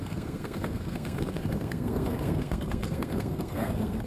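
Wind buffeting the camera's microphone, a steady low rumble, with irregular light knocks and slaps scattered through it.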